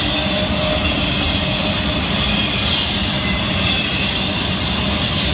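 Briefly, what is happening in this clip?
Freight train's intermodal flatcars and autorack cars rolling past a grade crossing: a loud, steady rumble of steel wheels on rail.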